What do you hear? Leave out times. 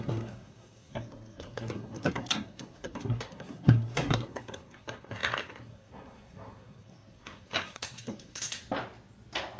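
Irregular knocks, clicks and scrapes of a hand tool against the plastic pulsator and metal hub inside a top-load washing machine drum as the pulsator is worked loose and lifted off.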